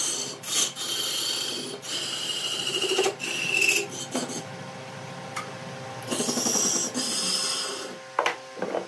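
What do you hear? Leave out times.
Wood being scraped on a lathe.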